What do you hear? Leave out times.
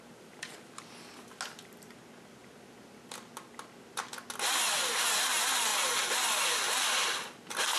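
Black & Decker cordless drill/driver driving a screw to fix the base foot to a baby gate's frame: a few light handling clicks.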